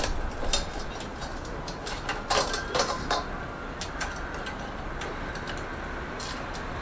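Light metallic clicks and taps of a steel S-hook being fitted onto the loops of a wire beer-can chicken holder, densest in the first few seconds with a few more near the end.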